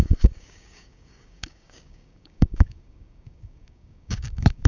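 A handful of sharp clicks and knocks over quiet room tone: a few right at the start, two about two and a half seconds in, and a quick run of about four near the end.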